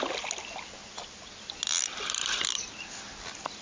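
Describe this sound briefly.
Short bursts of water splashing as a hooked fish is brought in.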